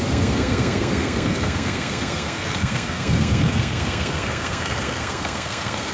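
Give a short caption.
Rain falling steadily on a tent.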